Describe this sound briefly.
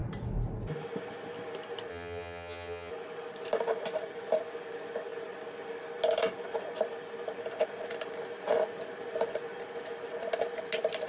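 Scattered clicks and knocks of hard plastic toy-truck parts and a screwdriver being handled on a wooden table.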